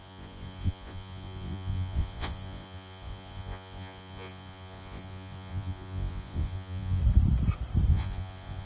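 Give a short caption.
Outdoor backyard ambience while children play on a wooden swing set: faint, untranscribed voices and short chirps.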